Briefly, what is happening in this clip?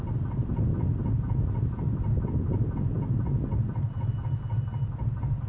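Steady low throbbing from a radio-controlled model boat's drive as the boat cruises, heard on board through the hull.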